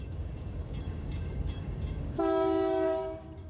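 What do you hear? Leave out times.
Railroad grade-crossing warning bell ringing steadily over a low rumble.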